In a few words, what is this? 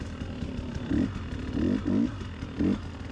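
dirt bike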